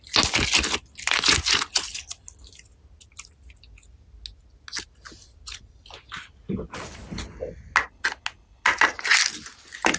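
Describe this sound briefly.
Slime being stretched and squished, giving scattered crackly, sticky bursts, along with clicks and knocks of plastic makeup compacts and slime containers being handled.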